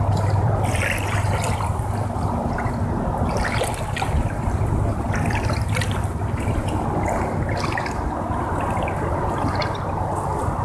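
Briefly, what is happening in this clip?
Calm saltwater lapping gently at a sandy shore.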